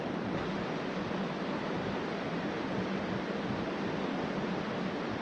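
Steady rushing of a mountain stream's flowing water, with no change in level.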